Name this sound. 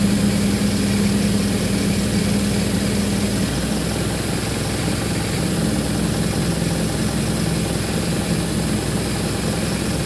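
boom lift engine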